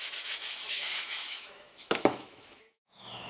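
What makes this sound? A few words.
wood rubbing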